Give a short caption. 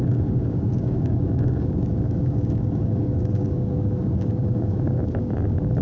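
Airliner cabin noise on final approach: the jet engines and the air rushing past the fuselage make a loud, steady drone with a steady hum running through it.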